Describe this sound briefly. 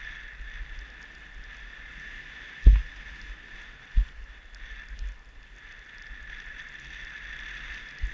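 Skis sliding through powder snow: a steady hiss of moving skis, with low rumble and a few low thumps.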